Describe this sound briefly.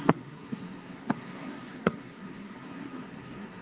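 Fireworks display.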